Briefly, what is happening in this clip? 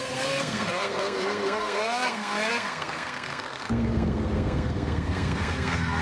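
Snowmobile engine revving up and down over and over as the sled climbs through deep snow.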